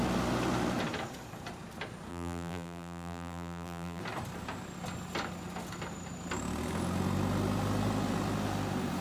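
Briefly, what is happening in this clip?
JCB backhoe loader's diesel engine running at idle.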